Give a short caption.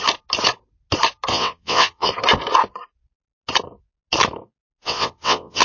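Cat rubbing his face and fur against a security camera right at its microphone.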